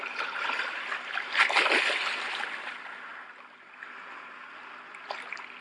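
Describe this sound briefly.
Shallow water washing and splashing, like small waves on a shore, with little splashes and trickles throughout.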